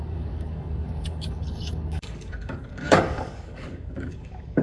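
A steady low hum that stops abruptly a little over two seconds in, then one loud knock about three seconds in, followed by a few lighter clicks and handling noises.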